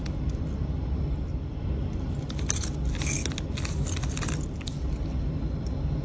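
Small metal nail charms clinking against each other and a zip-lock plastic bag crinkling as the charms are handled, a short cluster of light clicks and rustles about two and a half to four seconds in. A steady low hum runs underneath.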